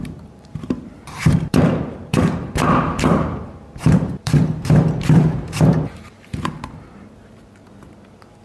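A Chinese cleaver chops tomatoes into large chunks on a thick wooden chopping block: a dozen or so knocks of the blade hitting the wood, some in quick pairs. The chopping stops about two-thirds of the way through.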